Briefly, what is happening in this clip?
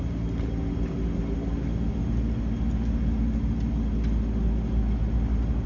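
Steady low rumble of a running vehicle with a constant hum over it, unchanging throughout.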